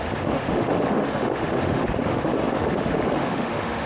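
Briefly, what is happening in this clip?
Outboard motor of a launch running steadily.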